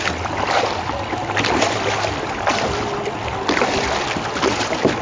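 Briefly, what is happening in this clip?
Double-bladed kayak paddle dipping into river water, with repeated splashes and drips off the blades as the strokes go in on alternating sides.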